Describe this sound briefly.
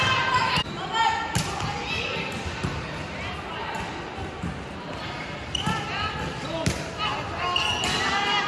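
Girls' voices calling out across a large gym hall between volleyball points, with a few sharp knocks of a volleyball.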